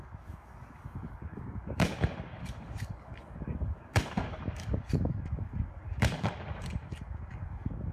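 Three-volley rifle salute by a funeral firing party: three loud volleys about two seconds apart, each followed by a few smaller echoing cracks.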